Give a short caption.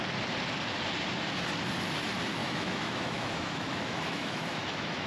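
Sea swell washing and breaking against shore rocks.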